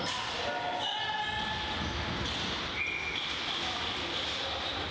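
Box lacrosse game in an echoing hall: raised, held voices shouting over the knocks and shuffle of play on the floor.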